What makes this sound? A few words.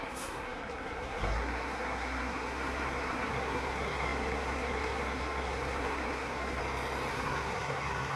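truck engine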